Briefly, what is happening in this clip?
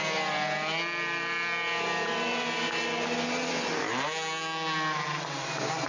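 Racing pocket bikes' small two-stroke engines screaming at high revs, several at once, the pitch repeatedly falling as they back off for the corner and climbing again as they accelerate away.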